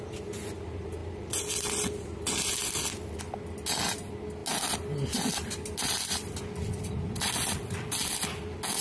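TIG welding arc on a stainless steel railing joint, struck in short bursts of hissing noise about once a second as the filler rod is fed in. A steady hum runs underneath.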